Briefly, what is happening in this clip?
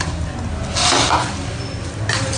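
Boiled instant noodles being mixed with chopped vegetables and gram flour in a bowl: soft squishing with a few light knocks.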